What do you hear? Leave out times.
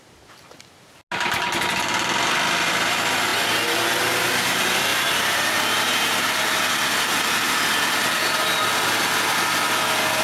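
Homemade sawmill's small engine running steadily while the saw cuts a dry board.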